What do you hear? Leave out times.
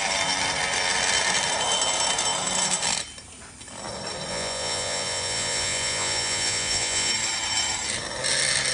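Small hand-held electric rotary grinder running at high speed as it ports a motorcycle cylinder head, its whine wavering in pitch as the bit loads up in the port.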